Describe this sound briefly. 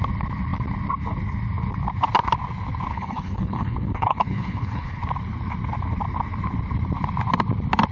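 Mountain bike ridden along a wet, rough lane.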